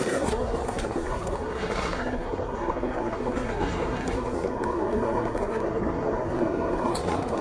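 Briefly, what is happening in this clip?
The electric drivetrain of an HG P802 8x8 RC truck, a 550 brushed motor driving geared axles, whining steadily as it crawls slowly over rocks, with an occasional knock of tyres or chassis on stone.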